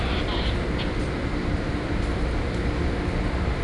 Fuxinggang Station, Beitou - Hot afternoon
In the MRT exit, A group of people living in the vicinity of the old woman sitting in the exit chat, Sony PCM D50 + Soundman OKM II
北投區, 台北市 (Taipei City), 中華民國, 11 July 2013